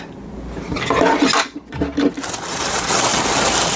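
A couple of sharp clicks from the plastic camera being handled and set down on a tabletop, then a clear plastic bag crinkling, louder over the last second and a half, as the power adapter cord is handled in it.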